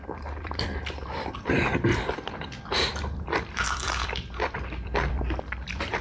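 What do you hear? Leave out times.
Close-miked chewing and lip-smacking of people eating rice and fish curry by hand: irregular wet smacks and small crunches, with fingers squishing through the rice.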